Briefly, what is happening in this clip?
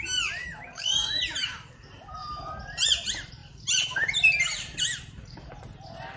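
Small birds chirping and twittering in quick clusters of short, arched notes, several calls overlapping, over a steady low rumble.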